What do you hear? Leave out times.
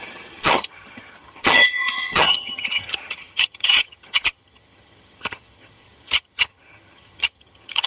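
A shot timer beeps, and a Kimber Custom II 1911 pistol in .45 ACP is fired in quick pairs and strings of shots.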